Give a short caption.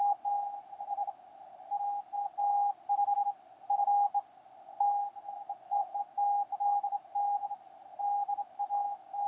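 Morse code (CW) received on the 40-metre amateur band through a web software-defined radio in narrow CW mode: a single steady beeping tone keyed on and off in dots and dashes, over faint filtered hiss.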